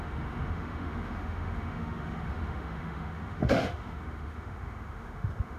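A man's single short cough about three and a half seconds in, over a steady low background rumble.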